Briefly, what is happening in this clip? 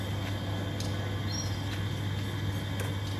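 Steady low hum with no change in pitch or level, with a few faint high chirps and light clicks over it.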